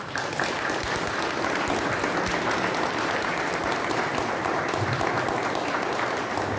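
Audience applauding steadily after a speech ends: a dense, even patter of many hands clapping.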